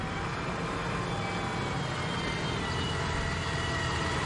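Heavy diesel engine running steadily, a faint high whine over its rumble, growing slightly louder.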